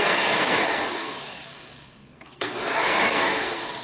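1949 Revere P-90 8mm projector's motor and cooling blower whirring, then coasting down with a falling pitch from about a second in. About two and a half seconds in a sharp click starts it again: it whirs up and winds down once more.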